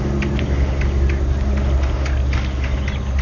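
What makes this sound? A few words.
footsteps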